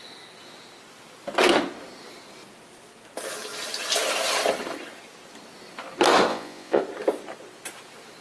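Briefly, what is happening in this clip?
A Bosch dishwasher door is unlatched and opened with a loud clack.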